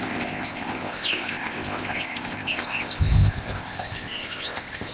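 Spring water pouring from a fountain's spouts into its stone trough, a faint steady splashing. A few short high bird chirps sound in the middle, and a brief low thud comes a little past halfway.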